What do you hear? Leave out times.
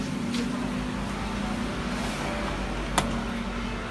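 Steady low rumble in the background.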